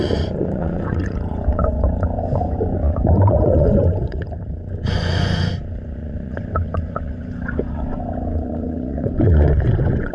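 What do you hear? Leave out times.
Underwater sound of hull cleaning.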